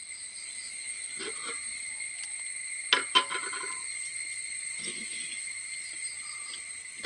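Steady high-pitched trilling of crickets, with a few sharp knocks and clatters of kitchen utensils over it. The loudest is a quick cluster of clatters about three seconds in. The background briefly drops out just after the start.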